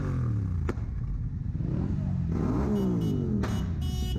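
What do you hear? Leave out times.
Motorcycle engines running in slow city traffic.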